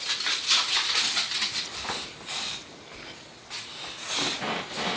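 Two excited English bulldogs at a doorway: irregular noisy huffing breaths and scuffling, loudest about a second in and again near the end.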